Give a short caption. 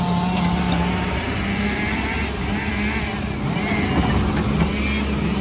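A 14-ton tracked excavator fitted with a log grapple, its diesel engine running steadily close by as the machine works.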